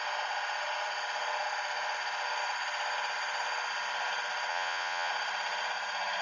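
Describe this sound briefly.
Small electric motor and gears of a 1:14 scale RC tipper truck running steadily with a whine.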